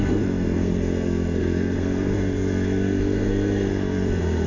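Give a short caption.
Four-stroke single-cylinder dirt bike engine running under way, its pitch rising and falling again and again as the throttle opens and closes.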